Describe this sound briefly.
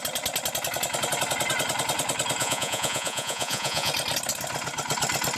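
A 25 HP single-cylinder Peter stationary diesel engine running, firing with a fast, even beat.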